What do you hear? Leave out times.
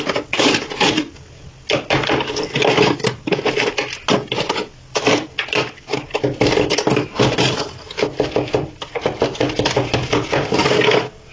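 Close-up crunching of crispy freezer frost being chewed: rapid crackling in bursts.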